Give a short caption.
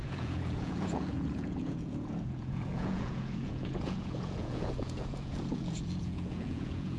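Jet ski engine idling with a steady low hum, with wind buffeting the microphone.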